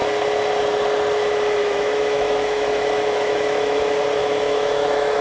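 Philips food processor motor running steadily, a loud even hum with one strong tone, as the blade cuts cold butter into the flour for scone dough.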